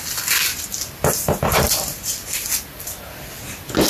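Small plastic zip bags of round acrylic diamond-painting drills being handled and set down: soft, scattered crinkles and rustles, with a louder cluster about four seconds in as another bag is picked up.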